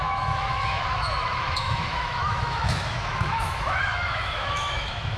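Indoor volleyball rally: a few sharp ball strikes and shoe squeaks on the court, over players' and spectators' voices.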